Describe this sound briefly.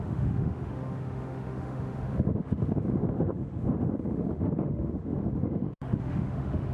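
Wind buffeting the microphone in gusts, over a steady low hum.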